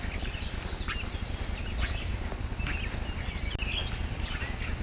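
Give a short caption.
Small birds chirping and twittering repeatedly, short quick calls over a steady low rumble.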